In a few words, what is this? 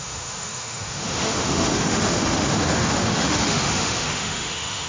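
ocean waves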